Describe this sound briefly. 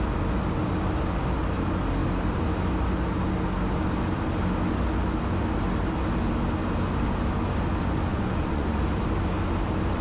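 TVS Apache 200 motorcycle's single-cylinder engine running steadily at a constant cruising speed, mixed with rushing road and wind noise, inside a road tunnel.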